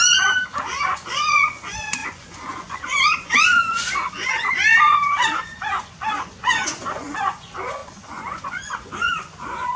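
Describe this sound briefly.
A litter of newborn puppies whining and squealing, many high rising-and-falling cries overlapping without pause: hungry pups crying for milk.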